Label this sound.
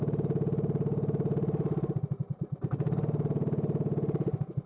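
boat engine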